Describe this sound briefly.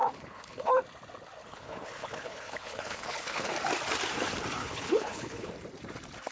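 Dogs splashing and running through shallow water.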